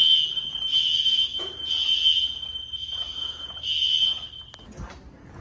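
Fire alarm sounding a steady high-pitched tone that swells and dips a little in loudness, then cuts off suddenly about four and a half seconds in.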